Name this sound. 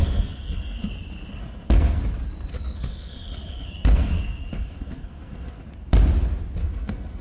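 fireworks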